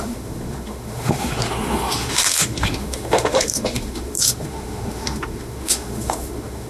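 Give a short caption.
People chewing and crunching bites of panela, a hard block of unrefined cane sugar, with irregular sharp crunches.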